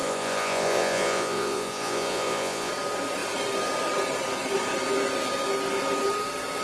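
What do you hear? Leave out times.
Kirby Heritage II Legend upright vacuum cleaner running, with a steady high motor whine over the rush of suction as it is pushed across felt floor padding. A few brief louder swells come and go.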